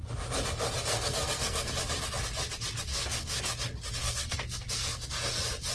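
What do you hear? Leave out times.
Paintbrush bristles scrubbing and dabbing paint onto a stretched canvas in rapid short strokes.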